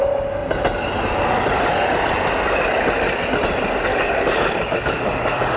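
KiHa 183 series diesel express train passing at speed close by: a steady loud rush of engines and wheels on rail, with clicking from the rail joints. A single-pitched bell tone repeating about every 0.6 s is heard at the start and is drowned out as the train arrives, about a second in.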